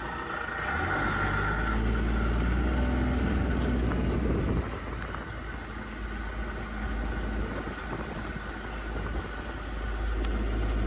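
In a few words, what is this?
car engine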